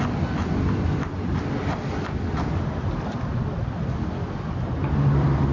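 A kitchen knife chopping shallots and chilies on a plastic cutting board, a run of sharp taps about three a second, over steady road-traffic noise. The traffic's engine rumble grows louder near the end.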